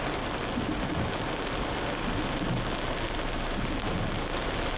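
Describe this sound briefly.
Heavy rain beating on a car's roof and windshield, heard from inside the cabin as a steady, loud hiss.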